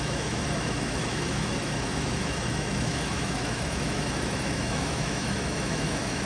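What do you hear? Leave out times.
Steady machinery noise from a running wiped-film short path distillation system: an even hiss with several faint, steady high-pitched whines, unchanging throughout.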